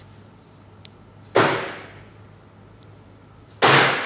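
Two hammer blows on a steel bearing-driving tool, knocking a ball bearing home onto the outer back half joint of a Heiniger shearing handpiece. Each strike rings out briefly, the second louder and near the end.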